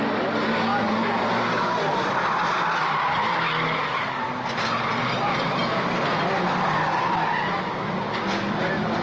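A pack of saloon stock car engines racing together, with tyres skidding on the track surface.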